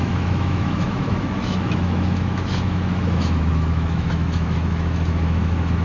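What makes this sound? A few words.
vehicle engine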